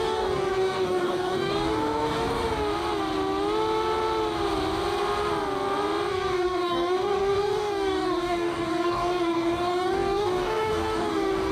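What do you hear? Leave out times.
Walkera F210 racing quadcopter's brushless motors and propellers whining steadily, the pitch wavering up and down with throttle changes and at times splitting into two close tones.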